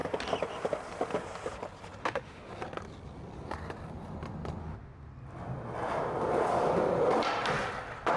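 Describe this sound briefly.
Skateboard wheels rolling loudly over rough pavement and concrete, broken by sharp cracks of the tail popping and the board landing.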